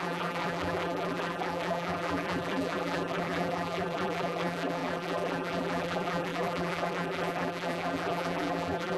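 Spirit Fitness treadmill running steadily: a motor hum and belt hiss, with a fast, even patter from a small dog's paws trotting on the moving belt.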